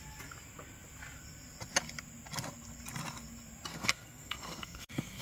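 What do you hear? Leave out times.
A long-handled hoe chopping into dry, stony earth and dragging the loosened soil.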